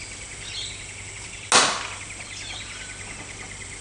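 Cutters snipping through a thin wire control rod: one sharp snap about two seconds in.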